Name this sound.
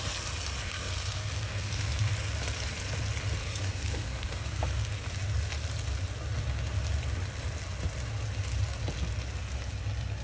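sizzling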